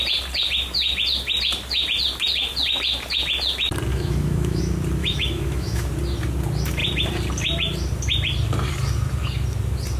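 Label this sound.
bird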